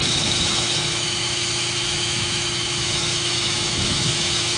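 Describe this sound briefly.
Steady hiss of air at a large 20.8R38 tractor inner tube, over the steady hum of a running air compressor, as the tube is filled.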